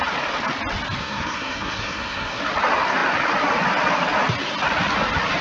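Steady rushing background noise with no distinct events. It swells a little about halfway through.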